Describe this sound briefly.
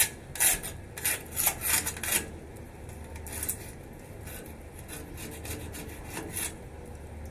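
Rasping, scraping strokes of hand work against a painted metal balcony railing, in runs of quick back-and-forth passes with short pauses between them.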